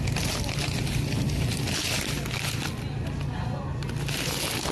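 Plastic bag of a frozen soft-shell turtle crinkling as it is picked up and turned over, loudest at about two seconds and again near the end, over a steady low hum.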